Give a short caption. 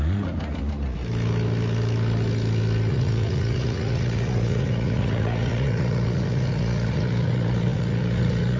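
Antique tractor engine running at a steady pitch.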